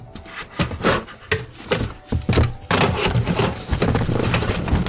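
Hands handling a taped cardboard shipping box close to the microphone: a series of knocks and thumps on the cardboard, then from about three seconds in a stretch of continuous rubbing and scraping over the box.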